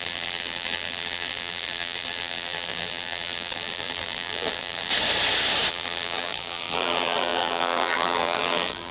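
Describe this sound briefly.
Oxy-fuel cutting torch cutting steel: a steady, loud hissing rush of gas and burning metal.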